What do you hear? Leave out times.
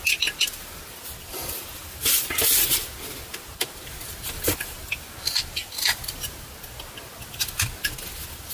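Carving knife slicing small cuts into butternut wood: crisp short snicks and shaves at irregular intervals.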